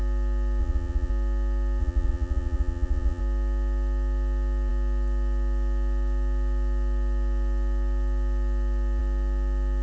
Under the pylons, Waterloo Meadows, Reading, Reading, Reading, UK - Electromagnetic hum
I wanted to hear the electricity that makes all this possible - that makes recording sounds and uploading them to aporee and sharing them online etc. etc. into a feasible thing. I took an electric pickup coil and walked underneath the nearest accessible pylon to my home. You can hear in the recording that I am walking under and around the cables of the pylon; the loudest sounds are when I am standing directly beneath the wires. It's amazing to think of how this sound imbricates all our gadgets and the landscape.